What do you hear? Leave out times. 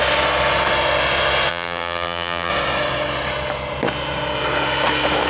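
Radio-controlled model helicopter flying overhead, its rotors and motor giving a steady drone, with a few sharp clicks.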